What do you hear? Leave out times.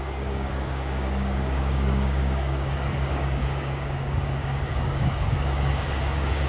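Diesel engine of an approaching coal truck, a semi tractor pulling a dump trailer, running with a steady low drone that grows louder as it nears.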